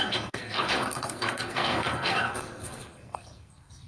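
Steel-framed chain-link enclosure gate being slid shut to lock a tiger in, rattling and clanking for about two and a half seconds before it goes quiet.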